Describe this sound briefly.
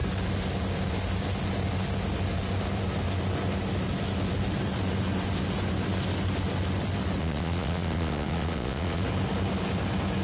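Speedboat outboard motor running steadily at high speed, a constant low drone under the rush of water and wind from the boat planing.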